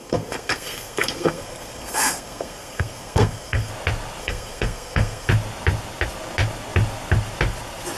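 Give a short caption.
Sharp taps and clacks of rubber stamps and a clear acrylic stamp block being handled on a craft table.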